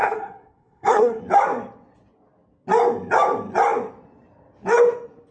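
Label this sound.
dog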